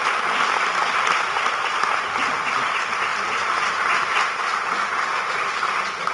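Audience applauding, a dense, steady clapping that starts to die down at the very end.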